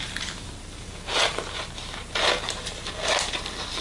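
Scissors cutting through a few layers of glossy magazine paper, three cuts about a second apart.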